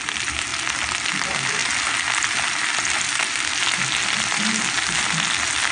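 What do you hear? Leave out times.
Chopped garlic sizzling in hot corn oil, with a few clicks of a wooden spatula against the pan.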